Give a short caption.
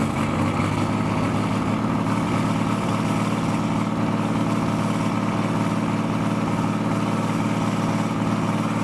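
VM/BMW D190 marine diesel engine running on a test stand.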